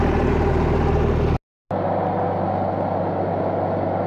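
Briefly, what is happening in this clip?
Tractor engine running steadily while driving a PZ drum mower.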